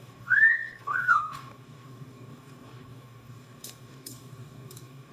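A yellow-headed Amazon parrot gives two loud whistled notes in quick succession, each sweeping up and then falling away. A few faint clicks follow.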